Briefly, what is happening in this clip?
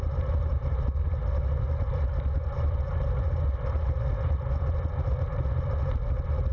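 Steady wind buffeting and tyre rumble on asphalt, picked up by a handlebar-mounted camera on a road bike riding along. A loud, unbroken low rush with no separate events.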